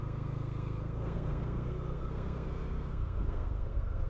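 Motorcycle engine running steadily while riding, with a continuous low engine note.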